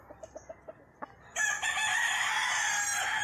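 A rooster crows once: a single long, fairly level call of about two seconds beginning about halfway in, after a quiet stretch with a few faint clicks.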